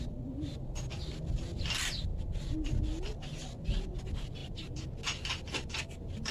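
A broken angle grinder being handled and fitted at a metal bench vise: scattered light scrapes and clicks of metal, with one louder rasping scrape about two seconds in.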